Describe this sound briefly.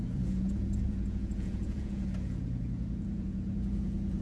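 Chevrolet Silverado pickup's engine running at low speed in four-wheel drive on a rough trail, its revs slowly rising and falling several times, with a few faint knocks.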